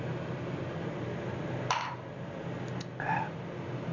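Large 90 cm stainless kitchen range hood's extractor fan running steadily on its lowest setting, a low hum. A few brief small sounds rise above it, about two and three seconds in.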